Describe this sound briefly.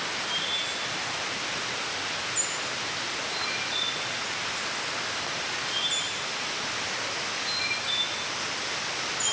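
Cloud forest ambience: a steady hiss.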